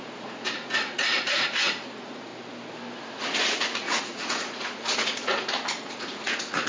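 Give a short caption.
Irregular metallic clinks, knocks and scrapes of tools and parts being handled while a boiler circulating pump is fitted onto its piping.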